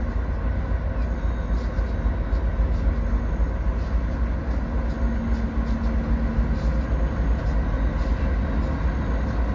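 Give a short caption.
Three diesel locomotives hauling a freight train, their engines rumbling low and steadily, growing gradually louder as the train approaches.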